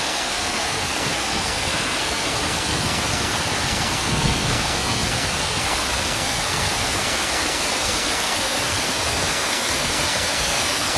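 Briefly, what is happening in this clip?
Waterfall rushing and splashing down onto rocks: a steady, even roar of falling water.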